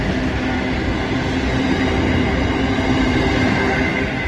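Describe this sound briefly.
Intermodal container freight train rolling past close by: a steady rumble of the wagon wheels on the rails, with a thin, steady high squeal from the wheels.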